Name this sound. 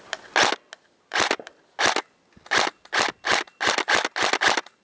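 airsoft gun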